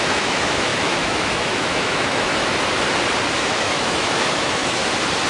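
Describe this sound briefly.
Storm waves breaking continuously on a lakeshore in gale-force wind: a steady, unbroken rush of surf and wind.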